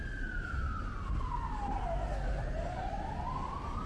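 Emergency vehicle siren sounding a slow wail: the pitch falls over about two and a half seconds, then rises again. A steady low rumble of street traffic runs underneath.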